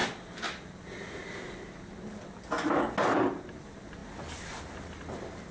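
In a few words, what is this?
handling objects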